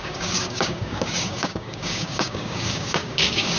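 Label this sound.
knife chopping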